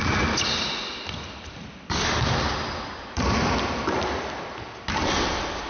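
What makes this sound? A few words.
basketball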